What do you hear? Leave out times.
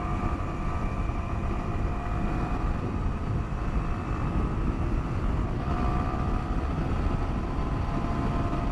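Yamaha R15's single-cylinder engine running at highway speed in sixth gear, under heavy wind noise on the microphone.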